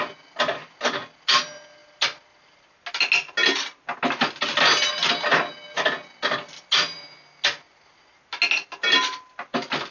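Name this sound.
slot machine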